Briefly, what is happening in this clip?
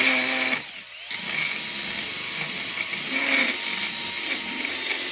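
Cordless drill spinning a small grinding bit against plastic, grinding it away.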